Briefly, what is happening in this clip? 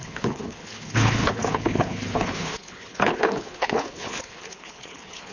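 Rubber toy animals and a black plastic crate being handled on wet ground: irregular knocks, taps and scrapes.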